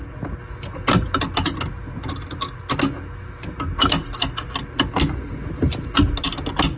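An 11/16 wrench clicking and clinking against metal as it tightens a freeze plug back into the top of the PCM marine engine's exhaust manifold: irregular sharp clicks, a few at a time.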